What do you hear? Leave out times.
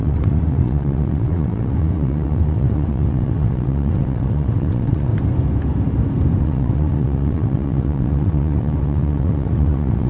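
Steady low rumble of cabin noise inside an Airbus A350 airliner, from its engines and the air around the fuselage.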